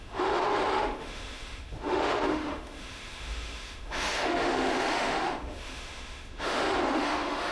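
A man blowing up a party balloon: four long puffs of breath forced into it, the second one shorter, with short pauses for breath in between.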